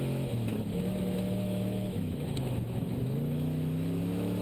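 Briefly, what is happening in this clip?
IMCA Southern SportMod's V8 engine at racing speed, heard from on board the car. The engine note drops each time the driver lifts for a corner.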